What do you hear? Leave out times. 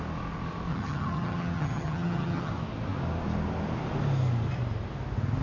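Road traffic.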